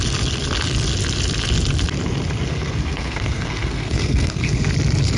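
Sizzling and crackling in a foil stovetop popcorn pan heated on a portable gas stove. A steady hiss runs under scattered sharp clicks, a few of them louder around the middle and near the end.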